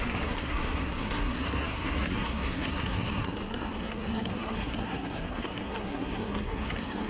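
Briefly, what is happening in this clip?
Steady riding noise from a bicycle on the trail: wind on the microphone and tyres rolling over the trail surface.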